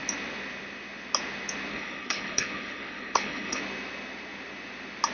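Sharp clicks of a computer pointing-device button, mostly in pairs about a third of a second apart, four pairs and then a single click near the end. A faint steady electrical hum runs underneath.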